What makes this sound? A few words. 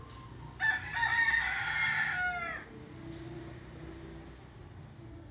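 rooster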